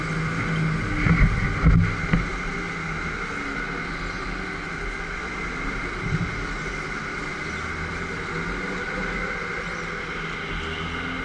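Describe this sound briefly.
Go-kart running round the track, heard from on board as a steady drone with a shifting low rumble.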